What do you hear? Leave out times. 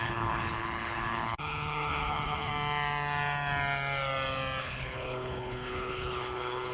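Impulse 100TD radio-controlled model airplane's motor and propeller running in flight.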